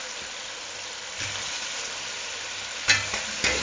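Chicken pieces and tomato-onion masala frying in hot ghee in an aluminium pot, a steady sizzle. About three seconds in, a metal ladle starts stirring, clattering against the pot twice.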